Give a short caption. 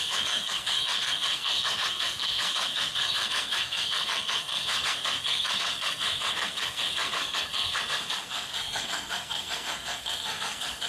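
Worthington Simpson steam-driven reciprocating boiler feed pump running fast, at emergency speed, after a major rebuild.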